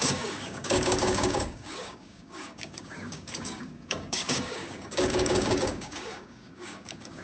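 Automatic wire cutting, stripping and crimping machine running through its cycle: light mechanical clatter with a louder burst of working noise about every four seconds, each burst carrying a steady hum.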